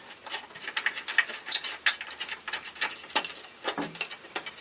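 Small irregular clicks, scratches and rustles of hands fitting a ground wire and its terminal onto a computer's metal card cage.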